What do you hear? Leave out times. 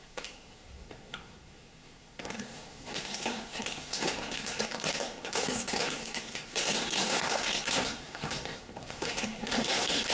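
Cardboard box of Tassimo T-discs being handled and opened: crackling and rustling of cardboard and packaging in several stretches.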